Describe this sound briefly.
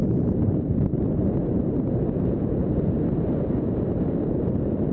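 Airflow buffeting the microphone of a camera on a paraglider in flight: a loud, steady low rumble of wind noise.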